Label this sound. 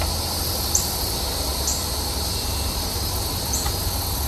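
insects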